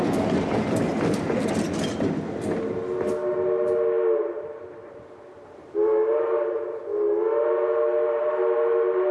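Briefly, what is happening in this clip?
Southern Railway #154's steam locomotive passing close.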